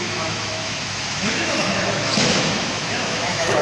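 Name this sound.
barbell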